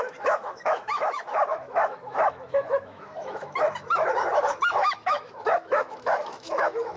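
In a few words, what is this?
dog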